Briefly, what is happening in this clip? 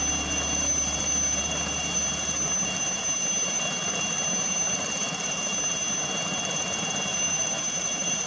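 Helicopter in flight: a steady rushing engine and rotor noise with a constant high-pitched whine.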